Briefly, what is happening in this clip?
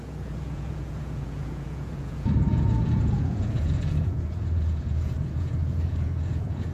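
A car ferry's engine running with a steady low hum as it crosses the river.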